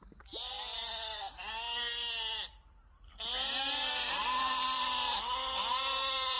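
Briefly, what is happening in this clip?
Sheep bleating: a run of quavering bleats from several animals, sometimes overlapping.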